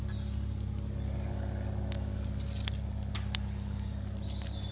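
Small stick campfire crackling, with scattered sharp pops, over a steady low hum. A thin high whistle comes in near the end.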